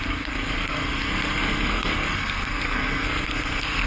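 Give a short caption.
Dirt bike engine running at low revs on a gravel track, its pitch shifting slightly with the throttle, over a steady hiss of tyres and wind and scattered sharp ticks of gravel.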